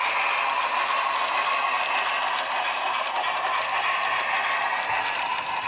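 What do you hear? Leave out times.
Märklin model steam locomotive and tank wagons running on the track: a steady rattling clatter of wheels and motor that grows slowly fainter.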